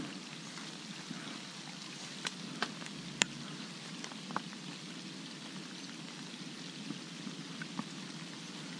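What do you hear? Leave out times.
Steady light rain falling on the lake surface and the vegetation around it, with a few scattered sharp ticks.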